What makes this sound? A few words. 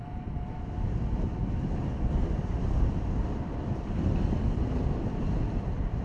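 wind noise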